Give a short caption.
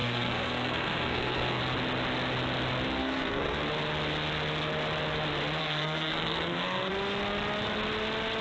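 Model airplane's .90 two-stroke glow engine, heard from a camera on the plane under a heavy rush of wind.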